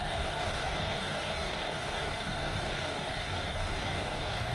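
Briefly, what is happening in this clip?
Seat Ateca's 1.5 EcoTSI four-cylinder turbo petrol engine idling steadily, heard with the bonnet open, with a thin steady high whine over the engine note.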